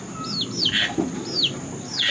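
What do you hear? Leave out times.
Domestic chick peeping repeatedly.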